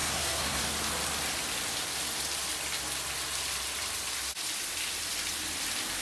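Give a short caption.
Heavy rain pouring down steadily on a paved road and roadside shrubs.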